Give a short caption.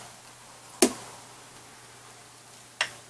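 Serving ladle knocking and clinking against a glass bowl and a glass cup while a creamy dessert is spooned out.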